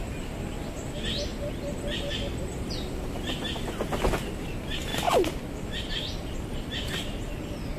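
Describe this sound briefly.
Wild forest birds calling: many short repeated chirps and rapid trills throughout, with a lower pulsed call now and then.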